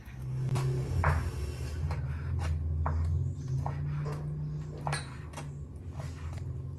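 Chef's knife slicing raw chicken breast on a wooden cutting board, the blade tapping the board with each stroke in short, irregular knocks, over a low hum.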